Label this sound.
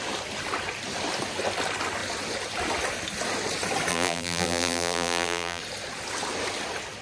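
lake waves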